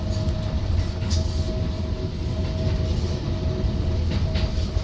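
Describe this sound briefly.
Hakone Tozan Railway electric train running on mountain track, heard from inside the driver's cab.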